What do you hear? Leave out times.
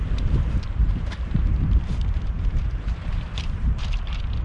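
Wind buffeting the microphone in a steady low rumble.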